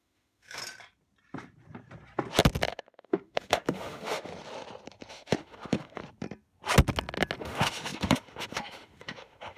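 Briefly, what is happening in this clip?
Handling noise from a phone camera being picked up and moved close to its microphone: knocks, bumps and crackling rubbing.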